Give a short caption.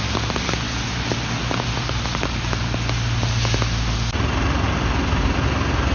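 Vehicle driving in heavy rain on a wet road: a steady low engine and road hum with scattered sharp raindrop ticks.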